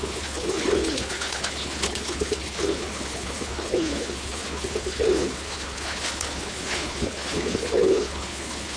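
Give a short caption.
A bird cooing.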